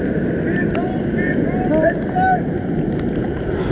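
Steady rushing of breaking surf and wind buffeting the microphone, with short calls from voices heard faintly over it.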